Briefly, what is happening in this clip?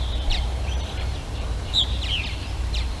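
Purple martins calling: scattered short chirps, several in quick pairs, over a steady low background rumble.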